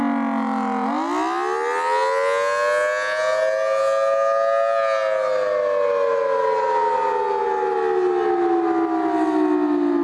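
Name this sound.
warning siren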